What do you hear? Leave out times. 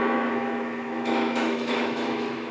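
Sustained ringing metallic tones, gong-like, swelling and fading in slow waves.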